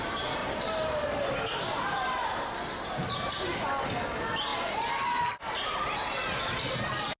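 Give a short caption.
A basketball being dribbled on a hardwood gym floor, with shouts and chatter from players and spectators echoing in the hall.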